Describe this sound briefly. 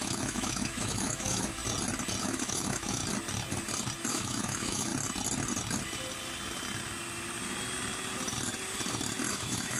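Electric hand mixer running at speed, its twin beaters whisking a thin egg, sugar, milk and oil batter in a glass bowl: a steady motor whine with the clatter of the beaters.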